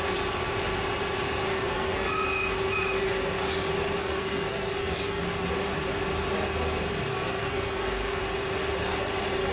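Metal lathe running: its motor comes up to speed at the very start and holds a steady whine. A brief higher-pitched squeal sounds about two seconds in, and a few light clicks follow a couple of seconds later.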